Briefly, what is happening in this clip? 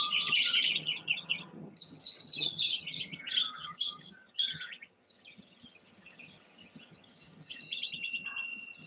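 Chorus of several small birds singing and chirping, with quick trilled phrases overlapping one another and a few short lulls.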